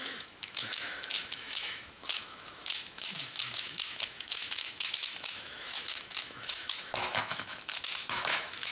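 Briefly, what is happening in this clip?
A QiYi Thunderclap v1 3x3 speed cube being turned one-handed at speed.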